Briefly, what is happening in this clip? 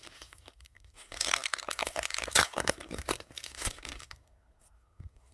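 Foil wrapper of a Pokémon trading-card booster pack being torn open and crinkled, in two spells of crackling.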